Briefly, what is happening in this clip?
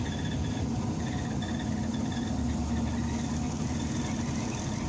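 Cabin noise inside a BKM 321 trolleybus: a steady hum of its electric drive and running gear, holding several level tones.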